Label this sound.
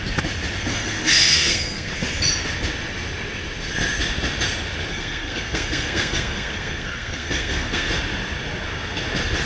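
freight train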